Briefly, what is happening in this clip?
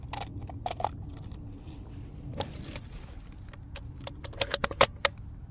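Brush and a ghillie suit rustling, with gear clicking and jangling, as a camouflaged player pushes through undergrowth over a steady low rumble.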